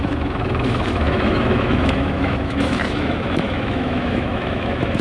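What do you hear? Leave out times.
Tractor engine running steadily nearby, a constant low hum, with a few scattered sharp clicks over it.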